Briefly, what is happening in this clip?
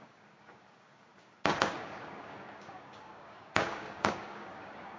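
Aerial firework shells bursting. A few faint distant pops come first.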